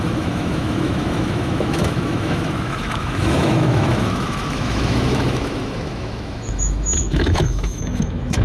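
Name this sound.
car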